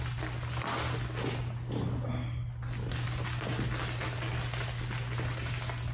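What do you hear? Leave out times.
Plastic poly mailer bag rustling and crinkling as it is handled and pulled open.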